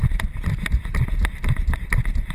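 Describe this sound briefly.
Movement noise from a GoPro 'doggie cam' worn by a golden retriever as the dog moves: a dense run of small clicks and knocks over a low rumble.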